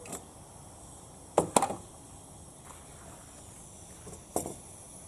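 Clanks and knocks of a metal mess tin being lifted off a gas cartridge stove and set down on a table mat: two sharp clanks about one and a half seconds in, a lighter knock near the start and another pair near the end as the stove is handled.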